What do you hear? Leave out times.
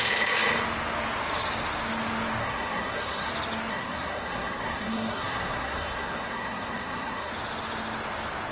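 Male great spotted woodpecker drumming on the iron fittings of a metal pole.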